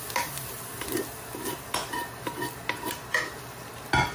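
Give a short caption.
Wooden spoon scraping and knocking against an enamelled cast-iron Dutch oven and a glass bowl as cooked onions and mushrooms are scraped out: a string of sharp taps and clicks.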